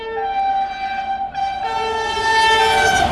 enregistré prés de lautoroute A10